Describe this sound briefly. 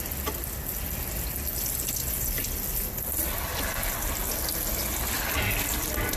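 Water trickling and dripping in a freshly watered plant pot, over a faint steady hiss with a few soft taps.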